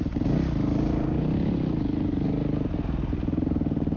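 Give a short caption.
An engine running steadily, its pitch wavering up and down a little.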